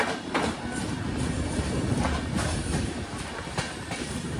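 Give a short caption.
Express train coaches running on the rails: a steady rumble with irregular clicks and clacks of the wheels over rail joints.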